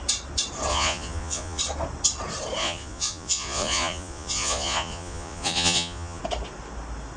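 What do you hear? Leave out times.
A utensil stirring chicken and mushrooms in broth in a saucepan, scraping and clinking against the pot in quick, irregular strokes.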